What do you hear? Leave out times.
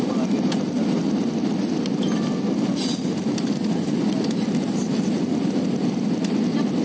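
Airliner cabin noise on approach: a steady low rumble of jet engines and airflow heard from inside the cabin, with flaps extended.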